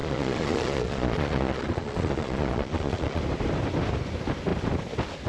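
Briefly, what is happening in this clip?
Heavy wind buffeting the microphone of a camera carried on a snowboard at around 53 mph, with shirts flapping and the board hissing over slushy snow.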